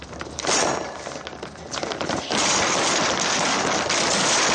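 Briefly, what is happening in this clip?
Wire shopping cart rattling as it is pushed over parking-lot asphalt: the metal basket and caster wheels clatter continuously.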